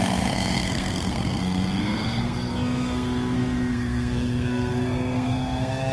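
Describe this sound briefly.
Single-cylinder two-stroke DLE20 gasoline engine of a 1/4-scale RC Yak 54 in flight, running continuously with its pitch swooping down and back up several times as the plane manoeuvres and passes.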